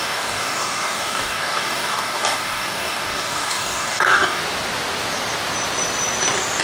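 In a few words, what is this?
tap water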